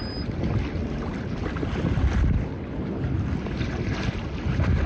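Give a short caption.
Wind buffeting the microphone in gusts, heard as low thumps and rumbles over a steady rush of wind and choppy water.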